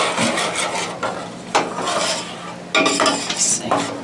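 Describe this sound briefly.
A spoon stirring and scraping around a stainless steel saucepan of browned roux thinned with chicken stock, with scattered clinks against the pot.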